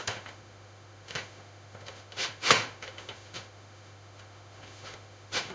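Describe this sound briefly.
Sharp plastic-and-metal clicks and knocks from an HP DL580 Gen8 memory cartridge being handled and seated in its bay, in three clusters of strokes, over a low steady hum.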